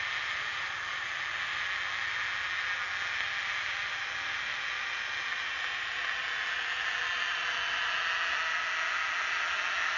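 Steady hiss of HHO (oxyhydrogen) gas flowing through a flashback arrestor into a rubber balloon, growing slowly louder. There is one faint tick near the end.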